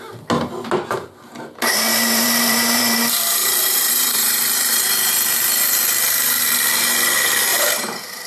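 Cordless circular saw with a freshly sharpened blade. After a couple of seconds of handling clicks it is started, runs up free for a moment, then cuts steadily through a board for about five seconds before winding down near the end. The cut goes through easily, as a sharp blade should.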